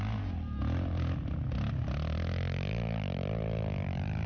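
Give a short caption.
Off-road motocross engines revving up and down as the machines ride the track, several at once, their pitch rising and falling again and again.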